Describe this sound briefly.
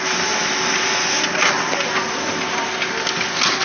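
Office photocopier running a copy job on A4 paper.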